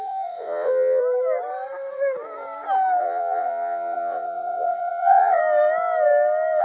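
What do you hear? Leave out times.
Two wolves howling together in chorus. Long held howls overlap at different pitches, some sliding up and down.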